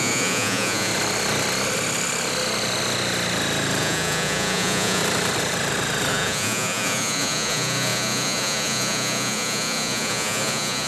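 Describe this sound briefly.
Hart HPRS01 20-volt cordless reciprocating saw with a carbide-tooth blade cutting through a thick wooden post, the motor running steadily under load with a high whine over the rattle of the blade stroking through the wood.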